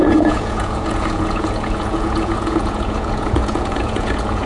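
Thick blended piña colada running from a blender jug's dispensing tap into a glass, a steady filling pour, after a brief clatter of the glass at the start.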